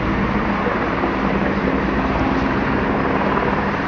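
Helicopter overhead, a steady loud drone with a constant hum.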